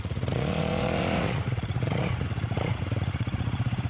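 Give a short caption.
Enduro dirt bike engines revving hard as the bikes pass close by.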